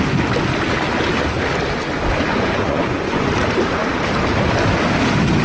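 Sea water lapping and washing against shore rocks, with some wind: a steady rushing with small irregular swells.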